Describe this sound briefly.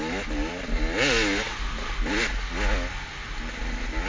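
KTM off-road motorcycle engine revving up and down over and over as the throttle is worked through tight woods, heard from on the bike, with knocks and clatter from the rough ground.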